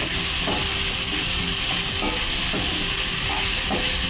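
Onions, tomatoes and capsicum sizzling in hot oil in a frying pan while a wooden spatula stirs them. The spatula scrapes across the pan in repeated strokes, roughly one every half second, over a steady frying hiss.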